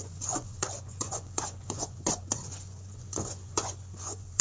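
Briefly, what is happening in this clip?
A steel spoon stirring rava upma in a steel pan, clicking and scraping against the metal as the semolina thickens in the water.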